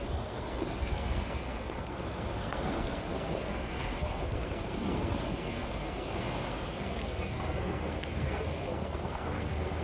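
Small sea waves washing steadily against a pebble beach, with wind noise on the microphone.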